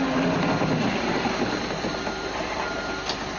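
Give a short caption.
Komatsu PC300 excavator's diesel engine running as it travels forward on its tracks.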